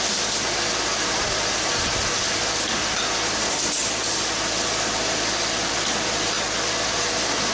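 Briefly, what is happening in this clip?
Steel wire mesh welding machine running: a steady, loud mechanical hum and hiss.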